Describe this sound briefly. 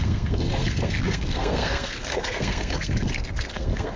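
Water splashing and sloshing as a freshly bled sockeye salmon is swished and rinsed by hand in the creek shallows, with wind buffeting the microphone.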